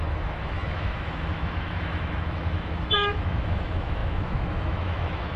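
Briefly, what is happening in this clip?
Asphalt cold milling machine running steadily, its engine drone and cutting drum milling old runway asphalt.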